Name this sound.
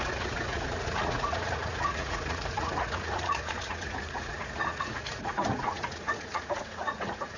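engine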